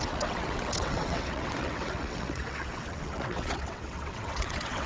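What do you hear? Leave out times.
Sea waves washing against the rocks of a breakwater, swelling and ebbing, with wind buffeting the microphone.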